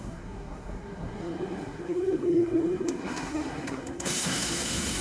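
Tobu 10030 series electric train running, a steady rumble with a faint humming tone around the middle. About four seconds in, a loud hiss starts suddenly and cuts off just as sharply at the end.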